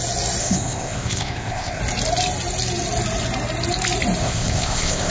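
Bathroom sink faucet running in a steady stream, with the water splashing over a small hand and toothbrush held under it.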